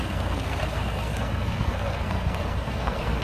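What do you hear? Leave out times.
Diesel engine of a Scania R420 tractor unit running steadily at idle.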